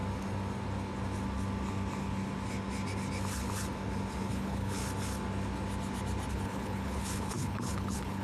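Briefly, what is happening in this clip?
A steady low hum with a steady higher tone above it, like a fan or air conditioner running.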